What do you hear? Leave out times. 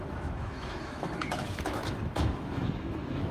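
Skateboard rolling through a ramp bowl, its urethane wheels giving a steady rumble, with several sharp clacks as the trucks hit the metal coping.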